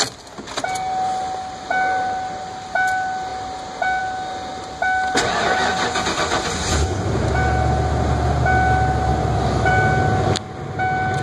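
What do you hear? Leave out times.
A few key clicks.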